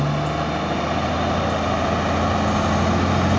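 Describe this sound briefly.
Fire engine's diesel engine running as the truck drives toward the listener, growing steadily louder.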